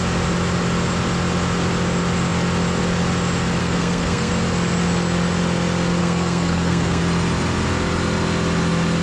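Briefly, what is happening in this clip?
A Detroit Diesel 4-53T, a turbocharged four-cylinder two-stroke diesel, running loud and steady on an engine dynamometer during a test run on diesel fuel with water-methanol injection. A faint high whine rides on top and climbs slowly in pitch.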